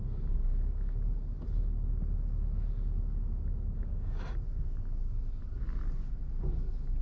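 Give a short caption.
2023 Subaru BRZ's 2.4-litre flat-four engine running, heard from inside the cabin.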